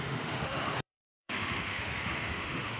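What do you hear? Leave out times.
Steady road traffic noise from passing vehicles.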